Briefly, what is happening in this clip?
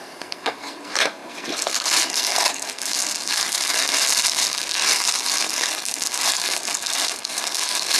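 Thin clear plastic bag crinkling as it is handled and pulled off a soft lens pouch.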